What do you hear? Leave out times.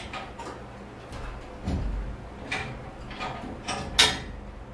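Metal clicks and knocks from an engine-stand rotisserie as the aircraft fuselage mounted on it is turned by hand.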